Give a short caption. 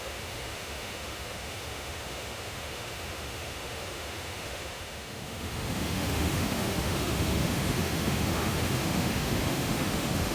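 Rain-swollen mountain stream rushing in a steady, noisy flow.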